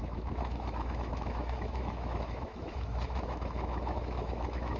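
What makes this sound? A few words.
boat engine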